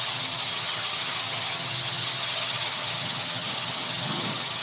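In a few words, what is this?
vacuum cleaner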